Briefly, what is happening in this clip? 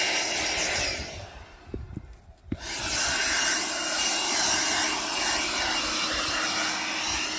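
Handheld blower running with a steady whine, blowing sawdust off freshly chainsaw-milled oak.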